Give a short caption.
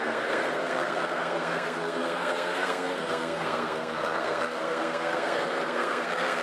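Four speedway motorcycles' 500 cc single-cylinder methanol engines racing flat out, their pitch rising and falling through the bends.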